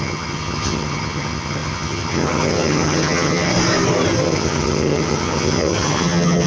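Volvo front-lift garbage truck's diesel engine running and revving as the truck creeps its forks up to a steel bin, with a wavering whine in the middle and getting louder twice.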